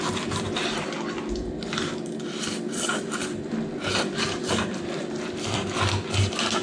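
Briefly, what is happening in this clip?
Fillet knife slicing along a snakehead's backbone, a long run of short, irregular scraping strokes as the blade works through the flesh and over the bones.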